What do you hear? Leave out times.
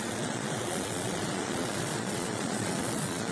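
Fast muddy floodwater rushing through a street, a steady unbroken rush of water noise.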